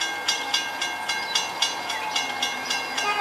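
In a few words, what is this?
train horn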